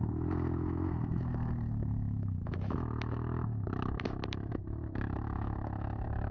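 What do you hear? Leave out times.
Suzuki LT-Z400 quad bike's single-cylinder four-stroke engine running hard as the bike gets under way.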